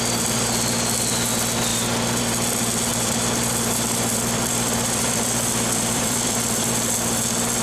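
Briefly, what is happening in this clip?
Shielded metal arc (stick) welding on a large steel pipe joint: a steady crackling, sizzling arc with no breaks, over the even hum of an engine running steadily.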